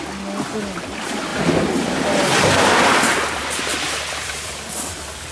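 A sea wave breaking on a shingle beach, the surf swelling to a peak about halfway through and then fading away.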